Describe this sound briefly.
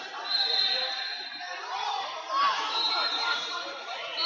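Wrestling tournament hall with a din of voices from coaches and spectators.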